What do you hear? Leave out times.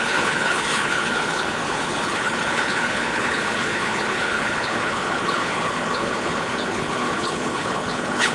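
Mercedes-Benz 1626 coach driving at a steady speed: a constant road and engine drone with a steady higher hum.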